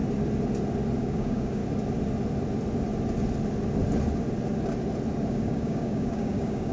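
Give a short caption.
Steady road and engine noise of a car cruising at an even speed, heard inside the cabin: a constant hum, with a couple of faint brief knocks from the road.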